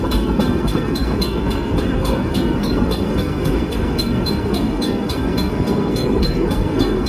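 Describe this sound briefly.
Freight cars rolling through a grade crossing, wheels rumbling and clacking over the rails as covered hoppers and tank cars pass, while the crossing's Safetran mechanical bell rings rapidly and steadily.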